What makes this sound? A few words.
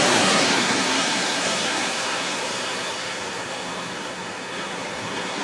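ocean waves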